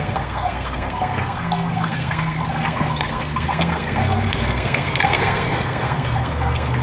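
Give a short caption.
Water trickling and dripping in a wet wash bay.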